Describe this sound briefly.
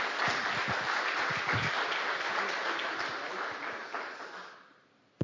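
Audience applauding.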